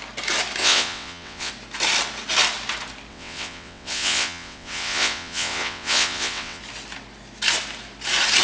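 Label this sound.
knife cutting paper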